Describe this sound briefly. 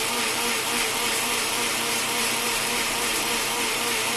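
Handheld mixer grinder's motor running steadily at high speed with a load in its small stainless steel jar.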